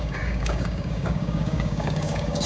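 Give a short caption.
A large knife slicing through a yellowfin tuna and scraping against a wooden chopping block.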